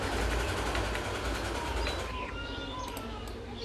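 Steady low background hum and hiss, with an animal giving a few short high-pitched calls from about halfway through.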